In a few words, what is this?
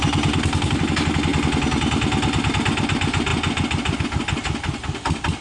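van engine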